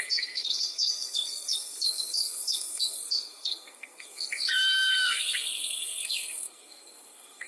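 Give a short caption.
Several songbirds singing, with overlapping phrases of whistles, trills and chirps.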